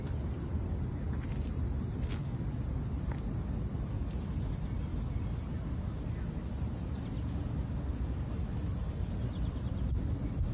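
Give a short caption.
Summer lakeside ambience.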